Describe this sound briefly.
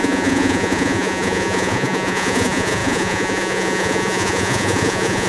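CASE backhoe loader's diesel engine running steadily while it digs and loads soil with its backhoe.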